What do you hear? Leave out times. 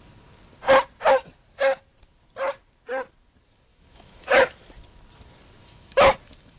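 Scent hound giving tongue while working a hare's trail: about ten short, separate barks at irregular intervals.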